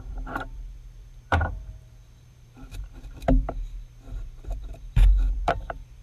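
Several separate sharp metal clanks and knocks as hand tools are picked up and handled at a metal lathe, the loudest with a dull thud about five seconds in.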